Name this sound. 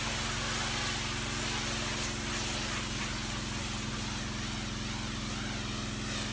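pressure washer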